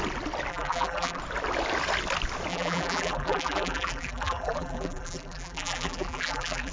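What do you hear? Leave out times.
Irregular splashing and sloshing of shallow stream water as a hooked chub is drawn to the surface and netted, and the angler wades.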